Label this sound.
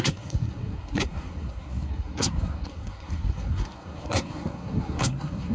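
knock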